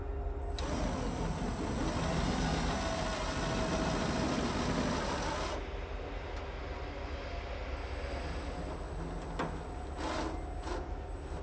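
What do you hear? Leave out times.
Cordless drill driving a half-inch #8 stainless steel sheet-metal screw through an aluminum patch into a truck's wheel-well sheet metal.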